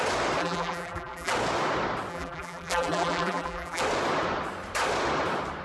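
Glock 26 9mm subcompact pistol fired six times at a steady pace, about one shot every second or so. Each shot is followed by a long echo that dies away in an indoor firing range.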